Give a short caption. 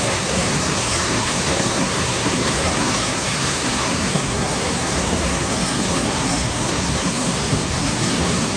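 Waterfall pouring into a rock pool: a steady, loud rush of falling water.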